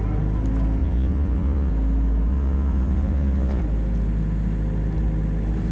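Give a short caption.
New Holland Kobelco E 50.2 mini excavator's diesel engine running steadily under work.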